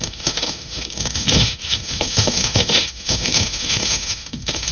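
Small metal jewelry pieces and chains clinking against each other in irregular little clicks as they are handled and sorted by hand.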